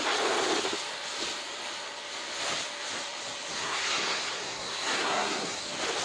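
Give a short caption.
High-pressure water spray hissing unevenly against a car's bodywork.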